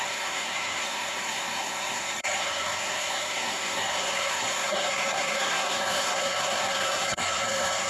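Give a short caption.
Electric heat gun running, its fan blowing hot air with a steady hum over the rush of air, shrinking heat-shrink tubing onto a speaker connector.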